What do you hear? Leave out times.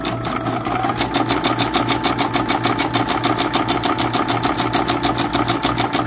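Brother PE-770 embroidery machine stitching a test design, the needle running in a fast, even rhythm over a steady motor whine.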